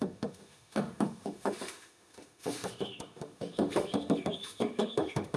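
Hand tapping repeatedly on the steel door and side panels of a 2001 Daihatsu Espass van: quick runs of short knocks with a brief hollow ring, and a pause about one and a half seconds in. The tapping shows the body panels are sound, original and free of rust.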